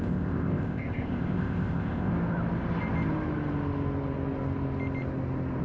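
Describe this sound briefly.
Kayak's drive motor running steadily while under way.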